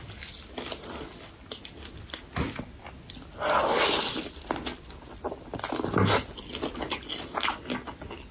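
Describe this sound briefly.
Close-miked eating of breaded chicken and grilled potatoes: quiet crunchy bites and chewing.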